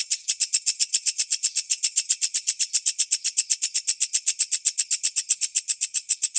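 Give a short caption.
Walang kecek, a singing grasshopper, trilling in a fast, even train of high, rasping pulses, the tight-paced "speed rapat" trill used as training audio for songbirds.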